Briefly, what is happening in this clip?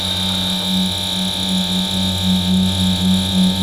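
A low, steady humming drone with a thin high whine above it, pulsing and slowly growing louder.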